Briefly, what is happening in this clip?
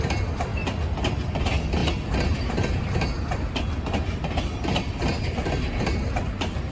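Freight train of open-top hopper cars rolling past: a steady rumble of steel wheels on the rails, with clicking as the wheels pass over the track joints.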